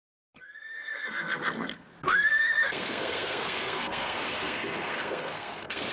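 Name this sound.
horse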